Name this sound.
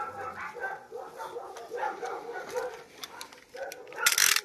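dog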